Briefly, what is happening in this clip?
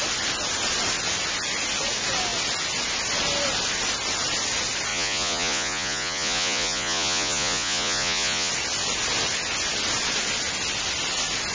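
Steady loud hiss of recording noise from the microphone, with a faint high-pitched whine wavering above it.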